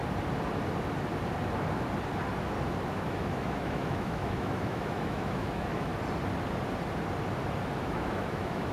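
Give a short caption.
Water cascading down a fountain's rippled surface, a steady rushing noise that covers the road traffic passing underneath.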